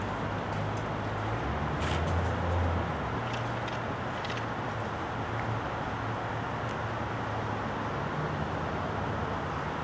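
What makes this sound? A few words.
vehicle engine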